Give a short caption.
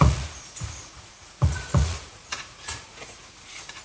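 A silicone spatula presses and pats minced meat and vegetable mixture firmly down into a metal loaf pan to leave no air gaps. It makes scattered soft thumps and scrapes.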